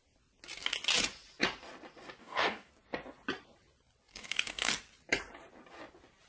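Tarot cards being slid and handled on a burlap cloth: a run of short, irregular papery swishes and rustles.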